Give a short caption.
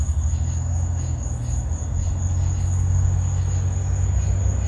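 Crickets chirping in a steady high trill.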